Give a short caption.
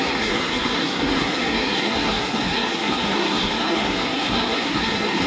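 Handheld gas brazing torch flame roaring steadily while the copper suction line is brazed onto the refrigerator compressor.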